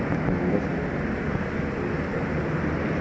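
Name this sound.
background noise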